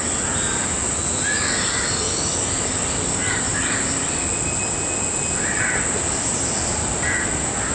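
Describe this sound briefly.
Forest ambience.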